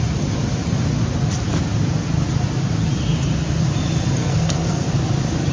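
Steady low outdoor rumble, with a few brief faint high chirps over it.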